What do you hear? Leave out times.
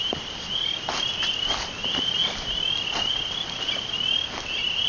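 A continuous chorus of chirping insects, such as crickets, pulsing steadily at one high pitch.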